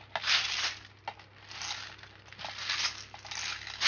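Plastic airsoft BBs rattling into a plastic spring airsoft drum magazine from a squeezed plastic BB loader bottle, in a series of short rattling, crinkling bursts.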